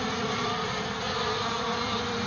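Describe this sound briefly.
Honeybee colony buzzing at an opened hive: a steady hum of many wingbeats that wavers slightly in pitch.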